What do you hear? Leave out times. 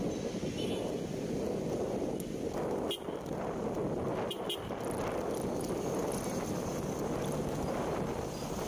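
Wind buffeting the microphone of a camera on a moving motorcycle, a loud steady rumble with the bike and street traffic underneath.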